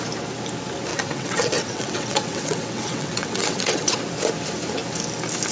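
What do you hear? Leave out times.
Fingers handling a cardboard chocolate box: scattered soft taps and clicks on the cardboard.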